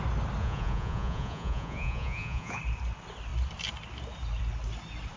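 Small stream running steadily over riffles, with wind rumbling on the microphone off and on. Three short high chirps come in quick succession near the middle, with a couple of light clicks.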